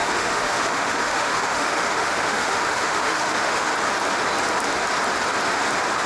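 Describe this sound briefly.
Steady rain falling on a garage roof: an even, unbroken patter of many drops.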